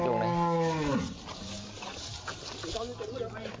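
A young black calf mooing: one long, steady, low call that ends about a second in.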